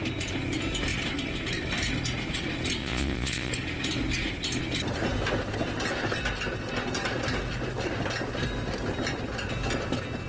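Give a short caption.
Four-bar hay rake clattering and rattling steadily as it is pulled through the hay, over the steady hum of the tractor engine.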